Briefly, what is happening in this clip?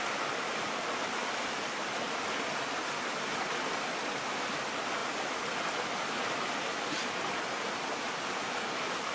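Mountain stream running over rocks: a steady rushing of water.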